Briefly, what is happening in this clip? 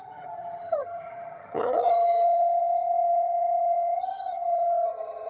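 A Canadian/Rocky Mountain gray wolf howling close up.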